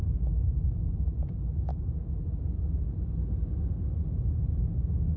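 Car on the move: steady low engine and road rumble, with one sharp click about one and a half seconds in.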